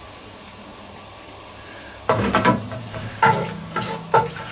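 Oil and tomato paste sizzling faintly in a cast-iron Dutch oven, hot mainly in the middle. About two seconds in, a wooden spoon starts stirring, scraping the bottom and knocking against the pot a few times with a short metallic ring.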